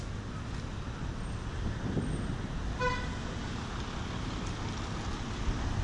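Road traffic passing with a steady rumble, and a single short car horn toot about two and a half seconds in.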